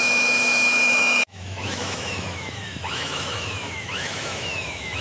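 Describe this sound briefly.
Handheld electric air blower (Jakmister) running, blowing dust out of an inverter's circuit board: a rushing air noise with a high motor whine that rises as it spins up and holds steady.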